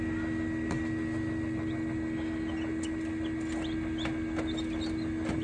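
Egg incubator running with a steady hum, with faint, scattered peeps of newly hatched chicks inside it and a few light clicks.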